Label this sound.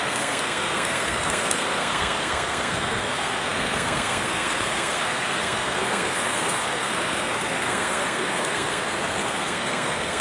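rain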